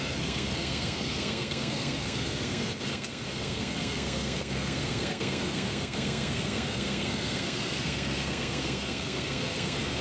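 Steady drone of a C-130 Hercules's four turboprop engines and propellers, heard inside the cockpit on final approach to landing.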